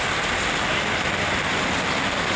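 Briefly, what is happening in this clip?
Heavy rain falling steadily on paving and on an umbrella held overhead, an even hiss of drops.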